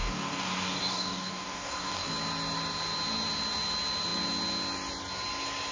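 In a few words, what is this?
hair dryer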